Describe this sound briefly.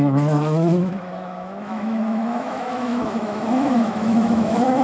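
Ford Puma Rally1 rally car's 1.6-litre turbocharged four-cylinder engine, driven hard on gravel. The revs climb and drop again and again through gear changes, over a noisy hiss.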